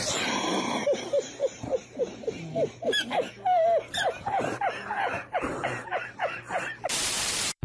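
A man laughing hard in a long run of short, falling, wheezy laugh syllables, about three a second. Near the end, a brief burst of TV static hiss cuts in.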